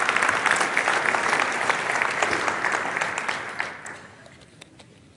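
Church congregation applauding, dying away about three to four seconds in, leaving a few scattered claps.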